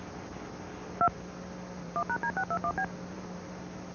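DTMF tone sequence recorded on a Walt Disney Home Video VHS tape's audio track: a click, then one two-tone beep (the digit 2) about a second in, then a quick run of seven short beeps (1#D621B). Steady tape hiss and a low hum run underneath.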